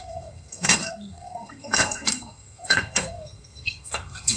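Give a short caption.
Wood cooking fire under a pot, popping and cracking with about a dozen sharp, irregular snaps.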